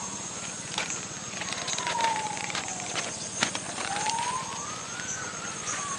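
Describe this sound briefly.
Lakeshore background with a steady high insect-like hum and scattered clicks and knocks. After a cut, a slow wailing tone rises and falls several times, like a distant siren.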